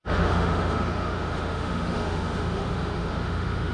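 Steady low rumble of background noise with a faint, steady high whine running under it; no distinct event stands out.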